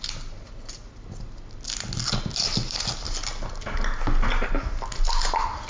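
Foil wrapper of a Kinder Surprise chocolate egg crinkling and tearing as it is peeled off by hand, in a run of close, sharp crackles that gets busier about one and a half seconds in.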